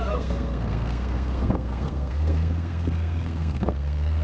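Engine of a vehicle towing a snow tube running with a steady low drone, rising slightly in pitch about two seconds in as it picks up speed, with wind buffeting the microphone and a couple of short knocks.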